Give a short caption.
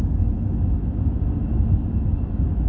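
Steady engine hum and rumble heard inside the cabin of an Airbus A320 airliner as it rolls along the ground.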